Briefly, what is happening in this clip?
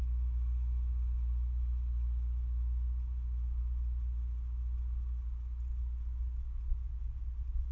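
Massey Ferguson tractor and its rotary cutter running as it mows the field.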